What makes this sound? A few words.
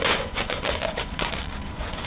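plastic bottle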